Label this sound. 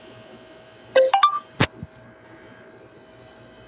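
phone notification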